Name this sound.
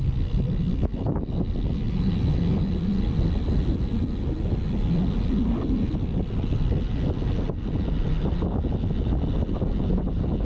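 wind noise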